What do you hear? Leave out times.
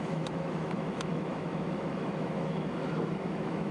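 Steady cabin noise inside an Airbus A321 on the ground before takeoff, its jet engines at idle: an even hum with a strong low drone and no change in level.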